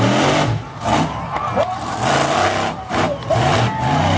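Monster truck engine revving hard in repeated surges as the truck climbs over a row of crushed cars, with crowd voices underneath.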